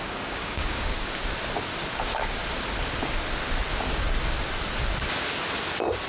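Jackfruit seeds being dry-roasted in a clay pot and stirred with a wooden spatula: a rattling, scraping hiss that grows louder from about half a second in until about four and a half seconds in, with a sharp click midway and a short louder knock near the end.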